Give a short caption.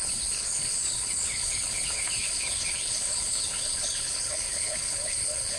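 Rural tropical outdoor ambience: a steady, high-pitched drone of insects, with birds calling over it.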